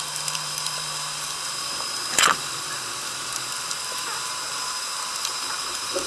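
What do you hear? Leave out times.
Underwater ambience heard through a submerged camera.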